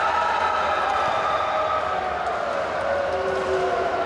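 Long, drawn-out shouted calls from several voices in a large sports hall, overlapping and slowly sliding in pitch.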